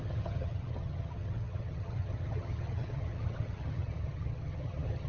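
Steady rushing of a river or stream, with a heavy low rumble underneath. A faint tap of a knife on a wooden cutting board about half a second in.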